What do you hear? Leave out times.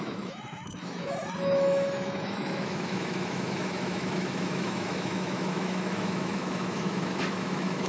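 Steady ambient background noise with a low, constant hum.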